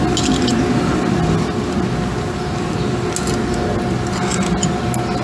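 Steady low hum of a machine shop with a few faint, light clicks of metal parts being handled, and one sharper click about three and a half seconds in.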